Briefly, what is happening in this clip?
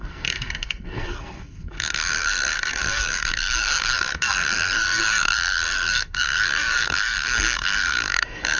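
Fishing reel under load from a hooked tope, its gears and ratchet clicking as line is worked.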